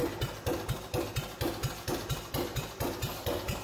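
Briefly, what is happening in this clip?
Clinton single-cylinder, air-cooled four-stroke gasoline engine idling with a slow, even beat of sharp exhaust pulses, running again after five years unused.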